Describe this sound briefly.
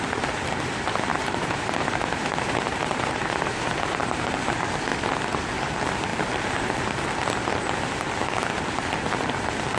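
Steady rain falling on trees and foliage: a dense, even patter of countless drops.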